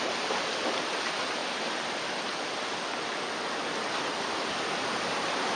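Typhoon storm of heavy rain and strong wind through trees, heard as a steady, even hiss.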